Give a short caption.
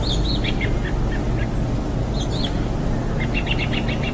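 Small songbirds calling.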